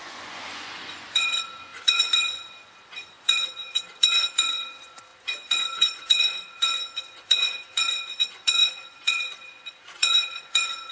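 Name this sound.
level-crossing bell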